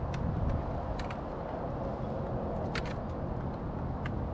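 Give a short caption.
Steady low rumble of wind buffeting the microphone. Several short sharp clicks and knocks are scattered through it, from gear being handled on the kayak.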